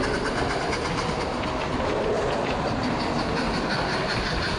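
Live steam model locomotive running along the track with a fast, even beat.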